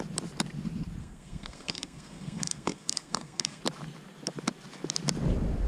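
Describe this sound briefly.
Snowboard binding straps being ratcheted tight by a gloved hand: a run of sharp, irregular clicks.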